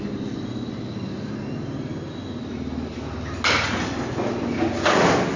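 A low steady hum, then two scraping, rustling noises near the end, the second one louder.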